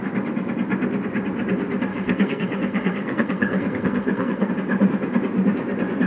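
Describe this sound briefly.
Steam locomotive approaching under power, its exhaust chuffing growing steadily louder as it nears.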